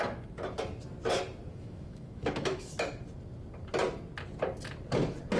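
Heat pump's indoor blower cover being set in place and seated on the blower housing: a series of light knocks, taps and rattles, the loudest two close together about five seconds in.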